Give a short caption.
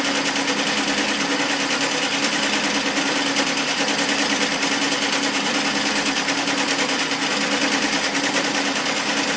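Sewing machine running steadily with a fast, even stitching clatter.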